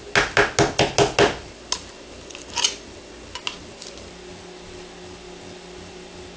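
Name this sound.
tin can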